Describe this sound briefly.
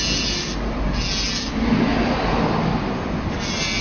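Electric nail drill (e-file) grinding down acrylic nails with a sanding bit, in three short hissing bursts each time the bit meets the nail, over a steady low motor hum.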